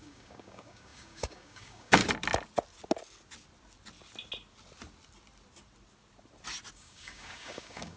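A brief run of knocks and rustling about two seconds in, with a single click just before it and faint rustling in straw bedding afterwards.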